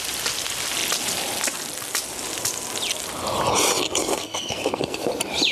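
Stir-fry sizzling and crackling in a hot wok for about three seconds. Then close-up eating noises take over: chewing, with light clicks of chopsticks on a rice bowl.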